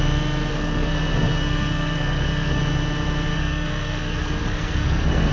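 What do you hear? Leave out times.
Motor and propeller of a radio-controlled model plane heard from a camera on board in flight: a steady whine of several pitches that shifts slightly a few times, over a low fluttering rumble.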